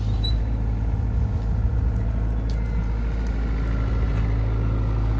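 A vehicle engine running steadily at idle with a constant low drone, and a sharp click shortly after the start.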